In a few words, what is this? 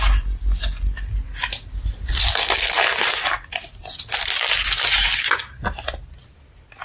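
plastic sheet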